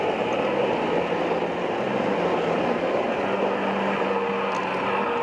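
G-scale model passenger train rolling past on its track: a steady whir and rumble of wheels and motors.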